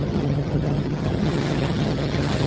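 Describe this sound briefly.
Rough storm sea surging and breaking against the seafront below a promenade railing, with storm-force wind buffeting the microphone in a steady low roar.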